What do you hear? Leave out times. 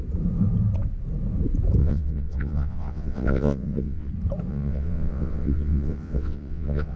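Muffled underwater sound heard through a camera's waterproof housing: a low, churning rumble of water movement with many scattered clicks and knocks.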